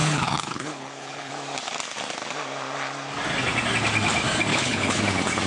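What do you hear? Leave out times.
Rally cars at full race pace in a series of short passes, engines revving hard, their pitch climbing and dropping through gear changes and braking.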